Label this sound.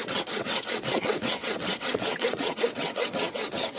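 handsaw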